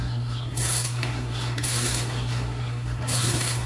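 A ratchet clicking in three short strokes, about a second to a second and a half apart, as it turns the forcing screw of a Powerbuilt strut spring compressor to compress a coil spring on a strut. A steady low hum runs underneath.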